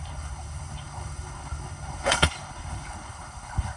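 A long iron striking a golf ball off the tee: one crisp, sharp strike a little past halfway through, over a low steady rumble.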